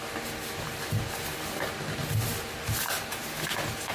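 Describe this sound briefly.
A sheet of paper being folded and creased by hand on a wooden table. Soft rustles and crinkles come with short crackles and taps, scattered irregularly.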